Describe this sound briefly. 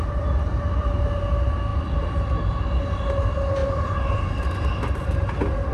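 Electric train motor whine on a JR East E233-8000 series, heard from the driver's cab, sinking slowly in pitch as the train slows into a station, over a steady rumble of wheels on rail. A few sharp knocks come from the wheels over rail joints.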